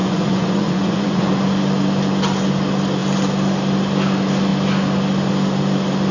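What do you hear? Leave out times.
Steady low machine hum of running kitchen equipment, with a few faint light clicks of handling.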